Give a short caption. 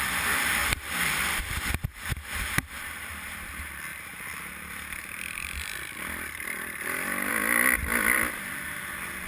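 Honda motocross bike engine revving up and falling away again and again as the rider accelerates and backs off around a dirt track, heard close from an on-board camera with wind noise. A few sharp thumps break in.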